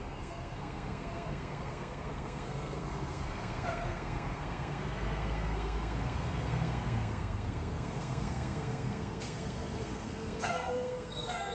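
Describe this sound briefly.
Transjakarta bus engine rumbling as it comes in to the platform, over steady street traffic noise.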